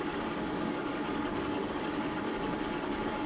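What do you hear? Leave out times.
Brown & Sharpe No. 2 horizontal milling machine running at about 700 RPM, its Criterion boring head spinning a carbide boring bar in a bore in a hard cast crank handle. It makes a steady machine drone with a thin steady whine, unchanging throughout.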